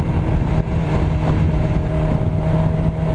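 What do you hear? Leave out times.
Yamaha R6's inline-four engine running at steady highway cruising revs under heavy wind rush.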